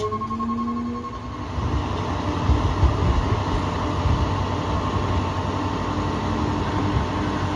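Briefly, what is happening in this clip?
Peterbilt 337 rear-loader garbage truck with a New Way Viper body running its hydraulic packer.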